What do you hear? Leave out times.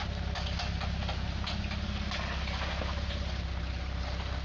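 Jeep Wrangler's 4.0-litre straight-six engine running low and steady as it crawls over a muddy, rutted off-road track.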